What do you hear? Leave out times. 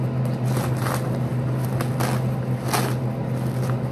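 Plastic cling wrap crinkling and tearing in short, scattered crackles as it is peeled off a sandwich, over a steady background hum. One sharp click late on.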